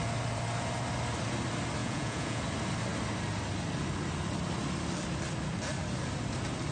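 Motorcycle and ATV engines running at low speed in a group ride, heard from a sport bike, under a loud, steady, noisy rush.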